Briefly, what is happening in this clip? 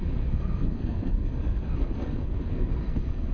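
Freight train's tank cars and covered grain hopper cars rolling past: steel wheels on the rails make a steady, mostly low rolling noise.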